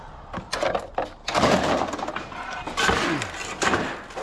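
Knocks, clatter and scraping from a piece of discarded exercise equipment, likely a treadmill, being hauled and moved about, ending in a heavy bang near the end.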